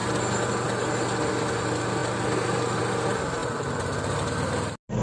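Mini tractor engine running steadily while its rear rotary weeder churns the soil between crop rows. The sound cuts out abruptly near the end and comes back louder.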